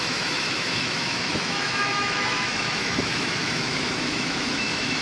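Steady road and traffic noise from a moving car on a rain-soaked street: an even hiss.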